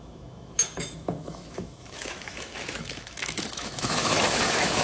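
A wooden spoon stirring salt into a stainless steel pot of boiling water: a sharp knock about half a second in and a few clatters, then a louder, dense rush of noise that builds near the end.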